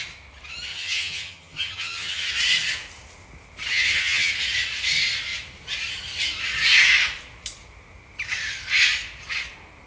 Soundscapes > Nature
Fighting racoons 02/10/2022
Racoons fighting or mating?
animal-sound, night-animal-sound, racoons